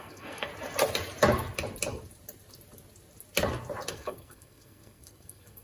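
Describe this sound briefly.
Steel ladle scraping and clinking against a cooking pan and bowl while thick mutton curry is spooned out and drops wetly into the bowl, in several separate bouts with quiet stretches between.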